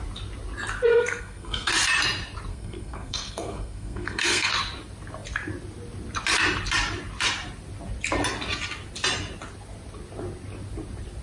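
Steel spoon clinking and scraping against stainless-steel bowls and a steel thali, mixed with close-up mouth sounds of eating off the spoon. The sounds come as a string of separate clinks and short wet smacks, fewer in the last few seconds.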